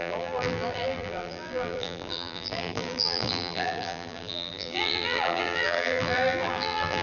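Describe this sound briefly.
Sounds of a basketball game in a gymnasium: a ball bouncing on the hardwood court amid calling voices of players and spectators, echoing in the large hall.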